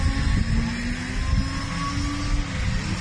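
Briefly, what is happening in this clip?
1/5-scale petrol RC touring cars with 10 mm restrictors lapping a track, their small two-stroke engines revving up and dropping back again and again through the corners, with several revs often overlapping.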